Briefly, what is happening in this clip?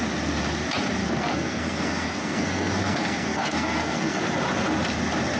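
HALLA 130 wheeled excavator's diesel engine running steadily under load while it loads broken road concrete and earth into a tractor trolley, with a few sharp knocks of bucket and debris scattered through.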